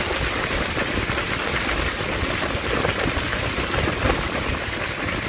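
A motorboat running underway: a steady engine rumble mixed with the rush of water along the hull and wake, and wind buffeting the microphone.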